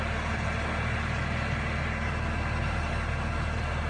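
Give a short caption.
Crane engine running steadily while it holds the windmill's cap on its cables: a constant low drone.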